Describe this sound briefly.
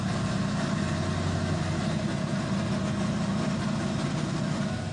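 GM LQ4 6.0-litre V8 with a COMP Cams LSR camshaft and FAST 102 mm intake, idling warm and slightly high, heard from inside the cab.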